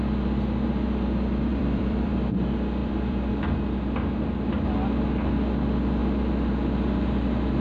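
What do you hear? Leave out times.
Excavator's diesel engine running steadily with a constant hum, heard from inside the operator's cab.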